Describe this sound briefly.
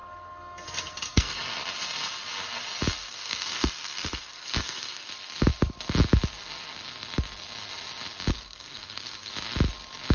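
Arc welding on steel under a vehicle frame.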